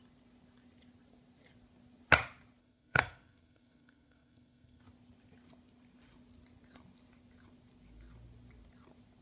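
A Selkirk Rex cat chewing and biting off cat grass: faint, crunchy clicks of chewing throughout. About two and a half seconds in come two loud, sharp knocks less than a second apart, much louder than the chewing.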